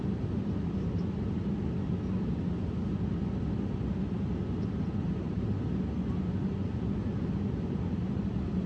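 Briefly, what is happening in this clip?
Cabin noise inside a Boeing 787-8 as it taxis: a steady low rumble from the idling engines and the rolling airliner, with an even hum and a faint high whine running through it.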